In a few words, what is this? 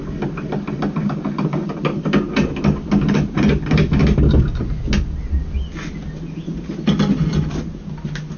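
circular saw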